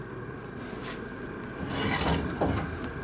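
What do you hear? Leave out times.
A wooden spoon stirring chopped onion in a frying pan, rubbing and scraping across the pan.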